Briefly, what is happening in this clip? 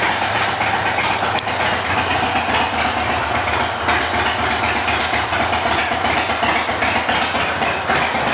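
Harley-Davidson Sportster 1200's air-cooled V-twin running through Vance & Hines exhaust pipes.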